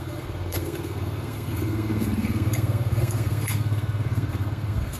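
A vehicle engine running steadily, swelling toward the middle and dropping away near the end, with a few light clinks of forks and spoons on plates.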